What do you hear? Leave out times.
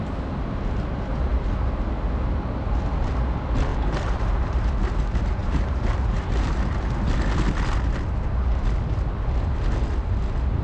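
Wind buffeting an action camera's microphone while cycling.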